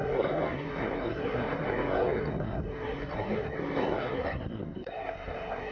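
Jet airliner engine noise, steady and loud, falling away about four and a half seconds in.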